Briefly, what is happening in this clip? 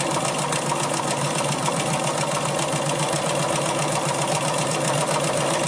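Bernina 440 domestic sewing machine stitching fast and steadily in free-motion quilting, with the hopping foot fitted and loops being sewn.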